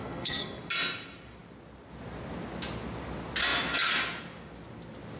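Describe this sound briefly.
Metal hand tools clicking and clinking against a car's rear brake caliper and its bracket bolts.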